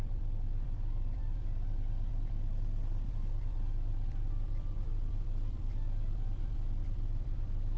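Steady low rumble inside a car's cabin while it drives along a rain-wet road: engine and tyre noise.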